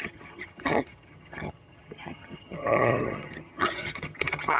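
Small Yorkshire terrier whining and yipping in excitement at a fish being thrown back: short cries, one longer drawn-out cry about three seconds in, and sharp yips near the end.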